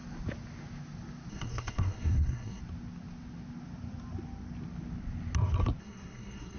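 Steady high trill of insects in the background, with a few short low thumps and knocks about two seconds in and again a little before six seconds.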